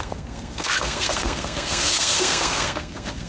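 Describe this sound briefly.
Protective parchment cover sheet on a diamond-painting canvas rustling and crinkling as it is handled and peeled back by hand, in several bursts.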